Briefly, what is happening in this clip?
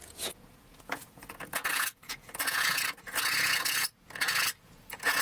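Paper rustling as sandpaper and a sanding belt are handled.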